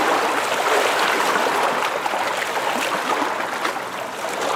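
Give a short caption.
Running water of a stream.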